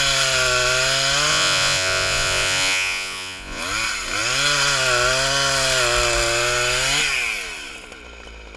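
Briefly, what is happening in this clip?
Two-stroke chainsaw cutting into the trunk of a dead red oak, its engine pitch rising and sagging as the chain loads in the wood.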